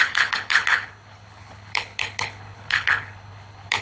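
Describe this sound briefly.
Small hammer tapping on the stone blocks of a mortared wall, each tap a sharp ringing click.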